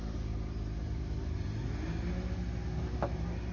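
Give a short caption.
Off-road vehicle's engine running steadily.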